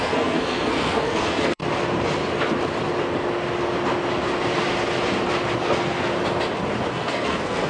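New York City subway car running on the tracks, heard from inside the car: a steady rumble of wheels and car body. The sound drops out for an instant about one and a half seconds in, and after that a steady hum runs through most of the rest.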